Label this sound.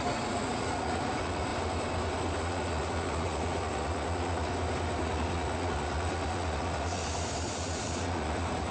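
diesel locomotive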